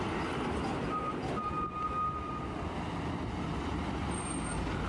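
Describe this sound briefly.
Busy road traffic: heavy trucks, minibuses and motorcycles passing close by in a continuous rumble of engines and tyres.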